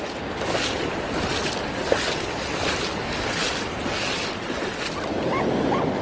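Low surf breaking and washing over a flat sandy beach: a steady hiss of moving water, with wind buffeting the microphone.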